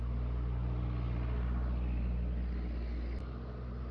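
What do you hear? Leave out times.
A farm machine's engine running steadily under load.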